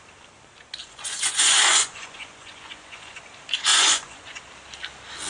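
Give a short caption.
Three noisy slurps of cold dipping broth (mentsuyu) sipped from a small glass cup.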